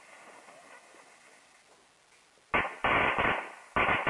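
A lit combo of smoke balls and firecrackers: a faint hiss from the burning smoke balls, then, under three seconds in, a rapid run of loud firecracker bangs, one bang followed by two quick clusters.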